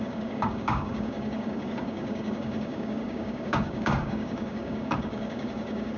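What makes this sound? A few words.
welder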